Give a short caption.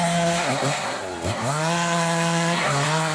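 STIHL MS 382 two-stroke chainsaw cutting through branches and logs.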